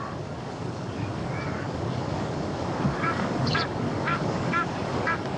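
A bird calls in a series of short, repeated calls, about two a second, starting a little past halfway, over a steady outdoor background hiss.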